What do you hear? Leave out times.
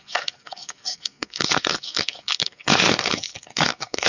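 A Topps Gypsy Queen baseball card pack being torn open by hand.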